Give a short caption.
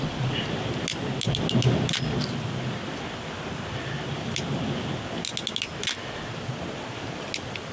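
Electrical crimping pliers squeezing metal crimp sleeves onto a wire fishing trace.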